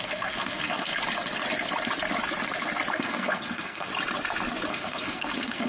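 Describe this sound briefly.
Small mountain brook trickling and splashing over rocks, a steady rush of running water.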